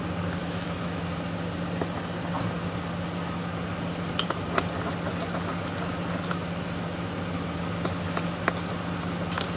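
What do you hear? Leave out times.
Hands kneading a sticky homemade slime dough of maida flour and oil in a small glass jar, giving soft handling noises and a few scattered sharp clicks. A steady low hum runs underneath.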